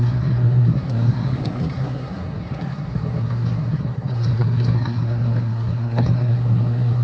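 Bass boat outboard motors idling, a steady low hum.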